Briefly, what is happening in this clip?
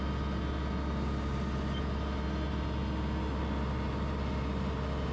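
Diesel engine of a piece of heavy equipment running steadily.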